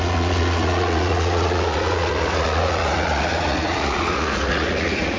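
S-70C Seagull helicopter flying a display pass: a loud, steady drone of rotor and turbine, with a faint whine that rises in pitch through the middle.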